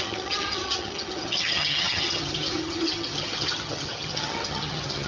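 Running water: a sudden loud rush about one and a half seconds in that eases after about a second into a quieter, steady flow.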